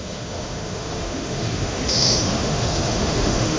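A small bird gives two short, high, hissing calls about two seconds apart, a strange sound, over a faint steady background.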